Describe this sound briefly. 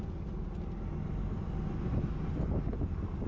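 Inside a truck cab.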